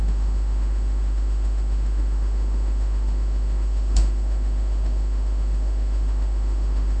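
A single computer mouse click a little past halfway, over a steady low electrical hum.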